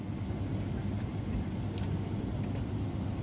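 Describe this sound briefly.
Steady low hum of an airliner cabin at the gate, with scattered clicks, knocks and rattles from passengers opening overhead bins and handling bags.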